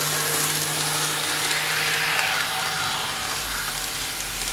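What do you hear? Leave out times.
N-scale KATO KiHa 58 diesel railcar model running on KATO Unitrack laid on 3 mm cork sheet: a steady motor hum under the rattle of wheels on the rails.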